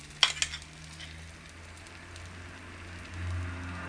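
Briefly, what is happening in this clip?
Butter and a beaten egg mixture with shredded cabbage and carrot sizzling in a small rectangular nonstick pan.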